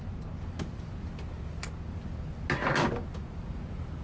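Small scissors snipping off the excess wire of a twist tie: a few faint clicks, then a louder cluster of snips about three seconds in.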